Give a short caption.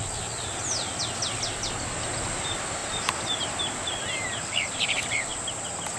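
A small bird singing a run of quick chirping notes, mostly falling in pitch, over a steady high-pitched whine and a low hiss of outdoor ambience.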